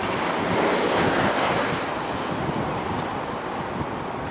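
The CFM56 engines of a Boeing 737-800 that has just landed, heard as a steady rushing jet roar as it rolls out down the runway, a little louder about a second in and then easing, mixed with wind on the microphone.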